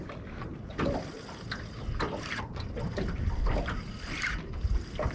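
Water lapping and slapping against the hull of a small aluminium boat, with scattered light knocks and splashes.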